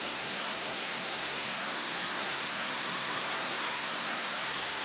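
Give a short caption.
Small waterfall splashing down a rock face into a pool.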